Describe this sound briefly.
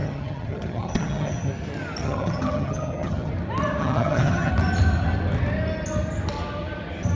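A basketball dribbled on a hardwood gym floor, with the thumps echoing in the hall. Shouting from spectators and coaches runs over the play.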